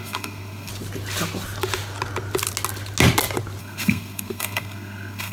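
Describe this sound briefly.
Lid of a tin of Valspar Wood & Metal gloss paint being prised off with a knife: small scrapes and clicks.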